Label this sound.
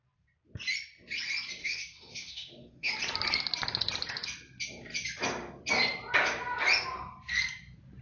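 lovebird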